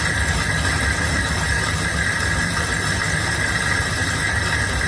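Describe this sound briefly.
Miele W4449 front-loading washing machine tumbling laundry in water during a wash: its drum motor runs with a low rumble and a steady whine, while water sloshes and small ticks come and go.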